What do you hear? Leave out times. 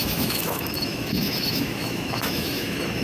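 Crickets chirping at night: a faint, high chirp repeating over and over.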